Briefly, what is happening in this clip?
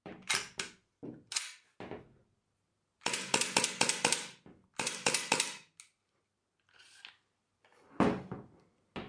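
Gas blowback airsoft pistol in a RONI carbine conversion kit firing: several single shots.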